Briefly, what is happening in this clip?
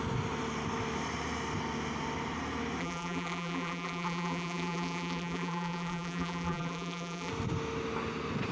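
Tata Hitachi 200 Super hydraulic excavator's diesel engine running steadily under working load.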